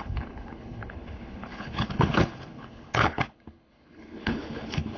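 Hard plastic packaging of a game controller being handled and pried open: a run of light clicks and rattles, with a sharp, loud click about three seconds in.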